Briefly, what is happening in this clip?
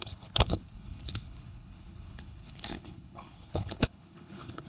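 Scattered handling noises.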